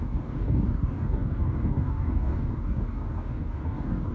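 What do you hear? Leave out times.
Cabin noise of a 2012 Nissan Sentra 2.0 accelerating from about 40 to 60 mph: a steady low rumble of tyres on the road and the engine.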